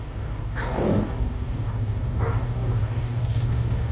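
A horse blows out through its nostrils about a second in, once, with a fainter blow near the middle, as it sniffs at the floor of the trailer. A steady low hum runs underneath.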